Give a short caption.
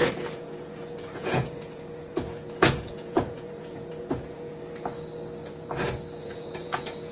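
Wooden spoon stirring thick milk-and-roux white sauce in a nonstick skillet, with about a dozen scattered knocks and scrapes of the spoon against the pan over a faint steady hum.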